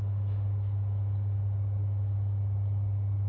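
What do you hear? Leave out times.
A loud, steady low hum, with faint scraping of a utensil stirring pancake batter in a bowl.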